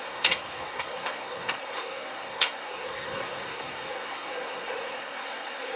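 Light metal clicks and taps as the RCBS 5-0-2 powder scale's beam is handled and set down on an aluminum plate, the loudest about two and a half seconds in. A steady background hum with one held tone runs underneath.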